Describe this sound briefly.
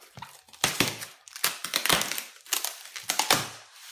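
Plastic wrap and packing tape being cut and torn off a cardboard shipping box, with crinkling, tearing and the creak and scrape of a polystyrene foam liner being pried apart.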